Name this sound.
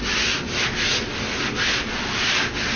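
hands rubbing fabric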